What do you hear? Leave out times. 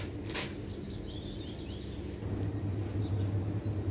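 Supermarket ambience.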